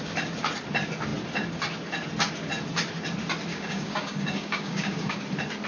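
Buckwheat flour mill machinery running: a steady low hum with irregular sharp clicks and taps, a few each second.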